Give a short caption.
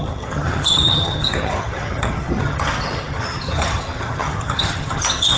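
Table tennis rally: a plastic ball clicking in quick succession off rubber-faced bats and the tabletop, with the clicks echoing in a large hall.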